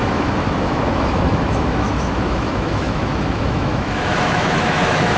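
City buses idling at a stop, with street traffic noise; the sound grows a little louder about four seconds in.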